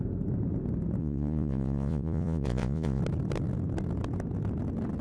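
Atlas V rocket's RD-180 booster engine heard from the ground during ascent: a steady deep rumble with scattered sharp crackles, thickest through the middle.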